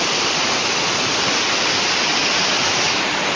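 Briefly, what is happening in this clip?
Thác Hiêu waterfall: water rushing steadily over shallow, stepped rock cascades, a loud, even hiss.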